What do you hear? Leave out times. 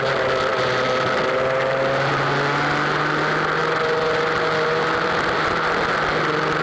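West Bend two-stroke kart engine running at racing speed, heard onboard the kart.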